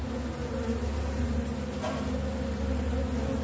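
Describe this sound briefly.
Honeybees in an opened hive buzzing steadily, a continuous droning hum.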